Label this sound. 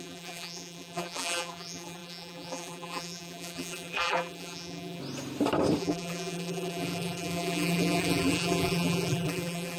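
handsaw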